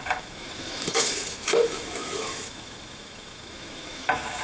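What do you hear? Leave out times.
Metal ladle clinking and scraping against a plastic measuring jug and a glass jar as thick pepper purée is spooned into the jar: irregular sharp clinks, a few with a short ring, and a couple of longer scrapes.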